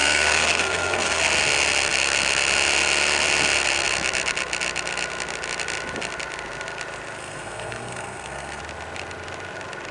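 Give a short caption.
Car engine and road noise heard from inside a moving car.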